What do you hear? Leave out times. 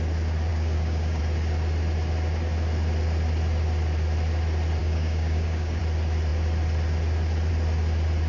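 Steady, loud low-pitched machine drone.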